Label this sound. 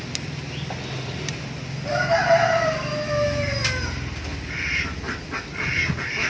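rooster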